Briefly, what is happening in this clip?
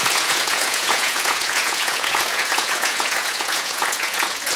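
Audience applauding.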